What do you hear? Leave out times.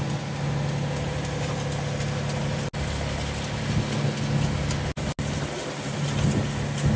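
A fishing boat's engine running steadily, a constant drone, with a few very brief gaps.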